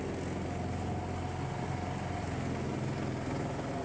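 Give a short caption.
Seven-horsepower air-cooled engine of a Mud Skipper surface-drive mud motor, running steadily while it pushes a jon boat along under way.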